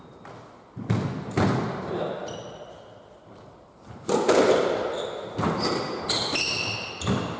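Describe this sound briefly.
Squash rally: the ball smacking off rackets and the court walls, the hits ringing in a hard-walled court, with sports shoes squeaking on the wooden floor between shots.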